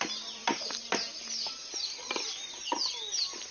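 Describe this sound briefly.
Sharp, irregular knocks of a hammer striking a wooden tool handle, about eight blows.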